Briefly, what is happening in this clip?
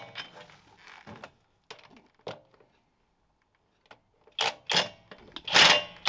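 Cordless impact wrench running the wheel nuts onto a beadlock wheel in short bursts.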